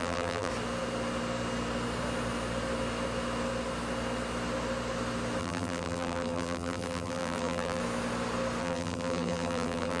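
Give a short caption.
Thermwood Model 90 CNC router running, its spindle cutting low-density foam with a long, thin bit.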